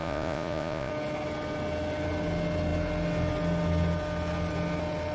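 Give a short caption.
Steady machine hum over a low engine rumble that swells and eases a couple of times.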